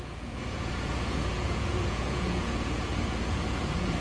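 Dodge Dart driving at about 35 km/h, heard from inside the car: steady engine and road noise, growing a little louder as it gathers speed.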